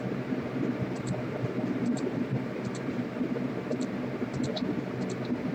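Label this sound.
clicks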